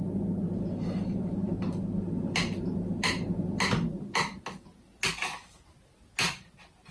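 A knife cutting through glazed lemon bars on a plate: a string of sharp clicks and snaps as the blade goes through the hardened glaze and meets the plate, the loudest about six seconds in. A low steady hum underneath stops about three and a half seconds in.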